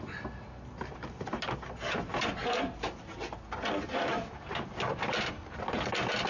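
Plastic on plastic: a new radiator's ribbed end tank scraping and rubbing against the plastic fan shroud as the radiator is worked down into place, in a string of short irregular scrapes that come thicker from about one and a half seconds in.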